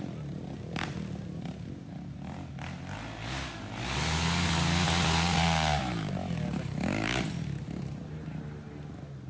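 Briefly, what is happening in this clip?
Off-road dirt bike engines revving as riders work through the dirt track, the engine note rising and falling with the throttle.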